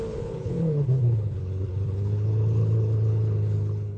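Engine coming down from a rev and settling into a steady idle, which fades out near the end.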